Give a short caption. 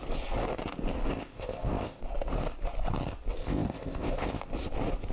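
Loud, continuous crisp crunching and scraping of frost and ice, a dense crackle of many small cracks.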